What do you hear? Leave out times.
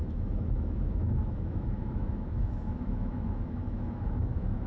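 Steady road noise of a car cruising at highway speed, heard from inside the cabin: a constant low tyre and engine rumble.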